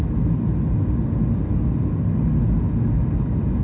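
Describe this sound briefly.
Steady airliner cabin noise: a constant low rumble of the engines and airflow, with a faint steady tone above it.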